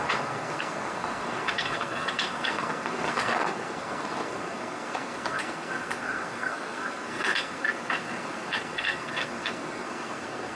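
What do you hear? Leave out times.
Scattered metal clicks and short rattles as the parts of a Crovel multi-tool shovel are handled and screwed together.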